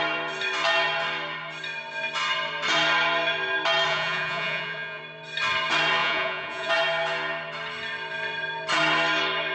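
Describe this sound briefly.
Three church bells swung full circle in a Valencian-style volteo: the 927 kg San Jordi in F, the 244 kg Santíssim Crist del Consol in C and the 81 kg Rabajolet in G, cast in 1954 and 1662. They clang over and over in a busy, irregular pattern.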